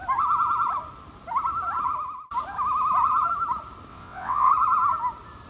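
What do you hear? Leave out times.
A bird's quavering call.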